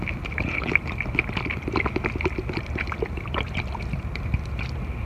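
Water poured from a plastic bottle onto a cloth towel, splattering and dribbling in irregular small splashes for about five seconds before it stops.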